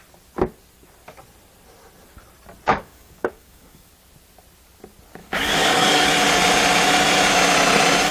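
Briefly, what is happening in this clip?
Cordless drill with a half-inch Forstner bit boring holes in the corners of a dry-erase board.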